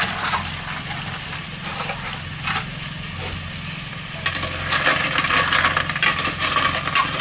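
A metal utensil stirring and scraping in a pot of sautéing food, with sizzling. The clattering strokes come in a few short runs, then thicken into a steady run through the second half.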